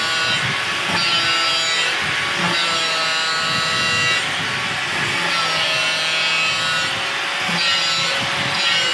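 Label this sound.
angle grinder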